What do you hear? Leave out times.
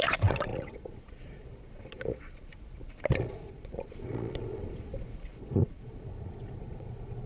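Underwater sound picked up by a diver's camera beneath the surface: water noise with scattered sharp clicks and knocks.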